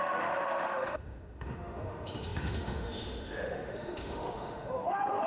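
Indoor basketball game sounds echoing in a sports hall: players' voices calling out and the ball bouncing on the court. The sound drops off suddenly about a second in, then the hall noise builds back, loudest near the end.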